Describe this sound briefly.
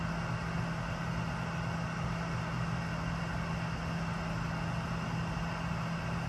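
Steady cabin drone inside a Boeing 717-200 airliner, an even rushing noise over a low, level hum that does not change.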